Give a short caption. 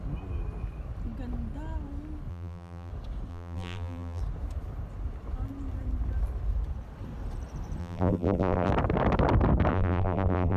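Low road and engine rumble inside a car's cabin on a downhill drive.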